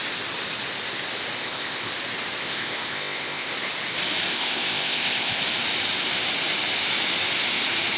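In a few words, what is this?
waterfall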